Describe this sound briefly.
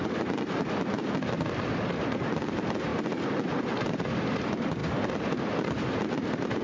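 Large aerial fireworks display in a dense barrage: shells bursting so close together that the bangs run into one continuous, unbroken noise.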